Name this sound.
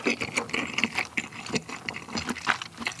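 eating noodles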